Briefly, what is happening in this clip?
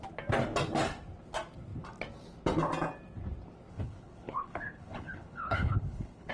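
Serving utensils clinking and scraping against pots and plates as food is dished out, in irregular clusters of sharp clinks and knocks.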